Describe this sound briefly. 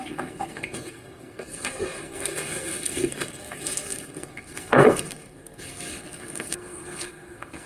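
Wooden pestle knocking and scraping against a clay mortar while bruising chopped tomato, olives and chili for som tum.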